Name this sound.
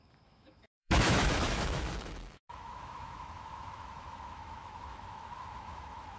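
explosion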